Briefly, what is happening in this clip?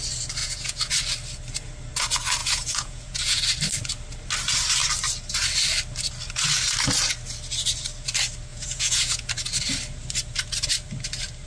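Folded paper modules of a 3D origami piece rustling and scraping as they are handled and pushed onto one another, in many short, irregular scratchy bursts.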